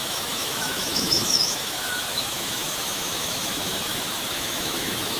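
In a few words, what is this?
birds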